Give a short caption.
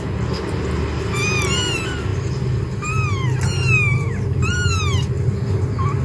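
Young kittens mewing as the mother cat licks them: about half a dozen short, high-pitched mews that rise and fall, some overlapping.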